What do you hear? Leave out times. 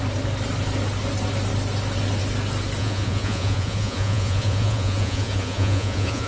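Steady low hum of aquarium shop equipment (pumps and filtration).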